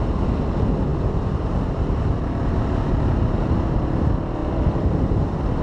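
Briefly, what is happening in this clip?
Heavy wind noise buffeting the microphone of a Yamaha 250 dual-sport motorcycle at road speed, with its single-cylinder engine running steadily underneath.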